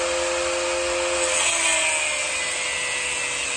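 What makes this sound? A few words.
power tool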